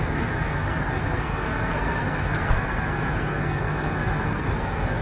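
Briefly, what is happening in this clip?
A burning pickup truck, a steady rushing roar over the low rumble of idling fire engines.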